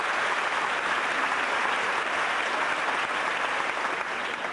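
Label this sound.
applause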